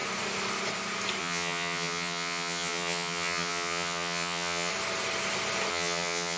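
Tow truck's engine idling steadily: a constant, unbroken hum with a low steady tone.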